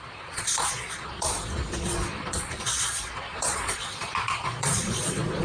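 Stylus nib tapping and sliding on the screen of a Huion Kamvas Pro 16 pen display while drawing: faint, sharp clicks at uneven intervals with a soft scratchy hiss between them.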